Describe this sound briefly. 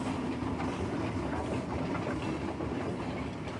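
A train running along the track, its wheels clicking over the rail joints.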